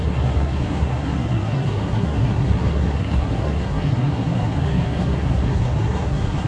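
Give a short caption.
Fire apparatus diesel engine running steadily, a continuous low rumble with no breaks.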